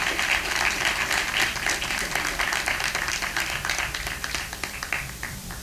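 Audience applauding: many hands clapping at once, thinning out and fading near the end.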